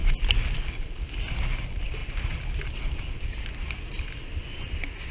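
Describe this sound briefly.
Wind buffeting an action camera's microphone as a kayak is paddled out through breaking surf.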